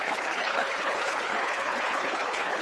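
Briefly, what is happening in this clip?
Audience applauding: a crowd clapping steadily, starting all at once.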